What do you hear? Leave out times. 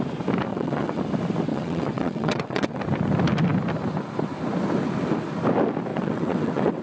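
Wind buffeting the microphone of a road vehicle at speed, over the vehicle's running and road noise, rising and falling in gusts.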